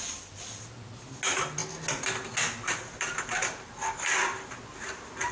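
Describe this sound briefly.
Clicks, knocks and light metallic clatter of a flexible corrugated metal pattern pipe being bent and pushed into place against a motorcycle engine and frame.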